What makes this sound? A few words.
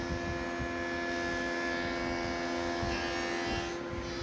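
hammer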